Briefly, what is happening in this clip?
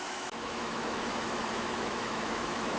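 Class 153 diesel railcar's underfloor diesel engine idling at the platform, a steady hum.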